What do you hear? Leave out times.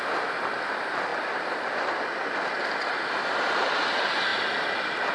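Steady rushing noise of a bicycle ride along a city road: wind over the bike-mounted camera's microphone mixed with road traffic.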